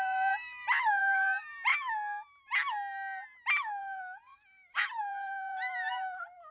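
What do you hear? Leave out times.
Young Miniature Pinscher puppies howling, their first attempts at it: a run of short, high howls that waver and fall in pitch.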